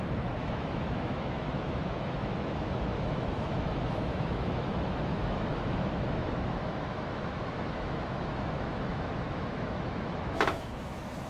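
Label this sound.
surf, knocks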